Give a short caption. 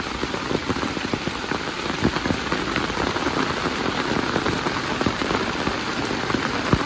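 Steady rain falling, an even hiss dotted with many sharp ticks of close drops striking surfaces.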